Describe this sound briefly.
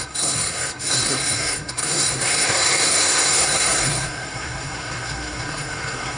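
Motor-driven wire wheel scouring rust off a cast iron mortar.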